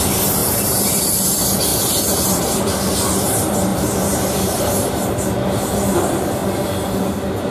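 Intermodal freight train rolling past, its flatcars loaded with highway trailers: a steady rumble and hiss of steel wheels on the rails, easing off slightly near the end.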